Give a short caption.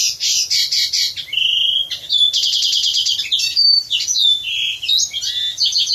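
European robin singing.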